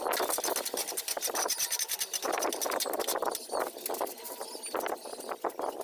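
Steel pointing trowel scraping and clinking against a mortar board as cement mortar is scooped and worked, in a quick, irregular run of scrapes and clicks that thins out toward the end.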